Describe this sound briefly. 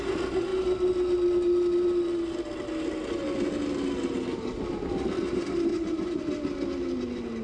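The electric motor of a Razor Crazy Cart ride-on kart whining steadily as it drives along.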